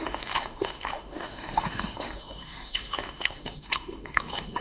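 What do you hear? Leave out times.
A man chewing a mouthful of food close to the microphone, with irregular small clicks and crunches.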